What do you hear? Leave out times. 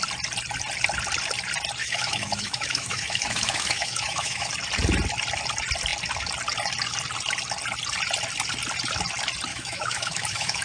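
Small backyard waterfall trickling steadily over stacked stones into a shallow pebble-lined pool.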